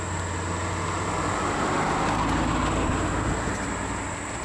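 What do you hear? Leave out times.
A car driving past on a paved street.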